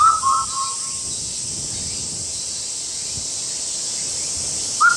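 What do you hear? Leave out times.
A bird singing short phrases of four or five quick whistled notes that fall in pitch, four phrases in two pairs with a pause between the pairs, over a steady high insect drone.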